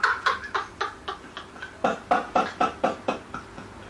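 A woman's hearty laughter: a fast run of ha-ha-ha cackles, about four a second, which breaks off for a moment, starts again about two seconds in, and tails off near the end.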